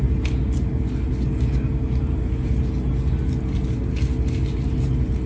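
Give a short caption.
A steady low hum throughout, with scattered light clicks and ticks as gloved hands trim raw chicken with a knife.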